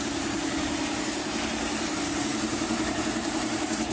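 Piston air compressor running steadily with a fast, even pulse, under the hiss of compressed air from a gravity-feed paint spray gun spraying a wood-finish coat onto a steel door jamb. A single click near the end.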